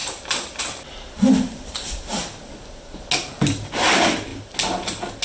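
Mini hot glue gun in use: scattered clicks and taps of its trigger and of handling as glue beads are laid along foam strips, with a short rustle about four seconds in.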